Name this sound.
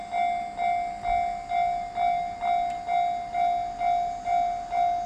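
crossing bell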